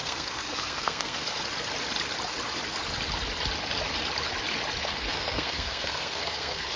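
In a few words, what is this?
creek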